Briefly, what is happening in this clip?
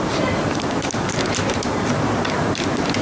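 Small plastic Lego bricks clicking and rattling as they are handled and pressed onto a brick-built Lego pistol, likely a small scope being fitted.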